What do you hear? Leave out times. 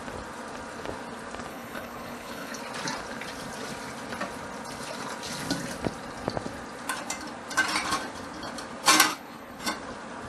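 Washing up in a stainless steel sink: scattered clinks and knocks of metal bowls and utensils against the sink.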